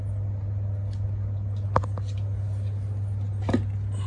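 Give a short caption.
Cat eating wet food from a ceramic bowl.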